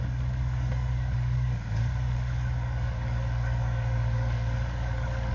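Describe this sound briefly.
Small crawler bulldozer's diesel engine running steadily, a deep, even engine note with little change.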